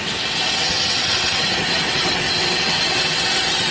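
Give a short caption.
A 16-speed bandsaw running steadily and cutting a curve through a stack of plywood, a continuous sawing noise with a few brief dips as the feed eases off.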